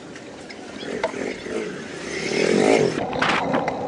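Street traffic heard from a moving bicycle, with a motor vehicle passing close and loudest about two to three seconds in.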